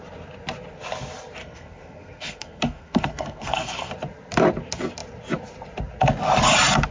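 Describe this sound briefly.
Cardstock being handled and trimmed on a Westcott Carbo Titanium sliding-blade paper trimmer: scattered light clicks and taps of paper and plastic, with a few short swishes.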